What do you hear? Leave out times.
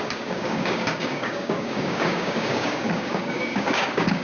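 Belt conveyors of a quicklime sorting line running loaded with lime lumps: a steady mechanical clatter with many sharp clicks and knocks from the lumps and rollers.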